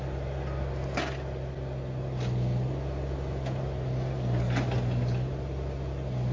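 Kubota mini excavator's diesel engine running steadily as the machine works its way off a trailer, the sound swelling a little a few times as the hydraulics take load, with a few short sharp knocks.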